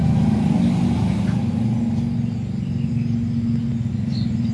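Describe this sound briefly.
Steady machine hum at a constant pitch.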